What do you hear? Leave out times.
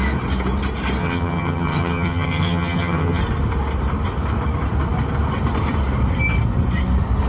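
New Holland D95B XLT crawler dozer's diesel engine running under load as it pushes rock and dirt, with clatter from the tracks and rubble.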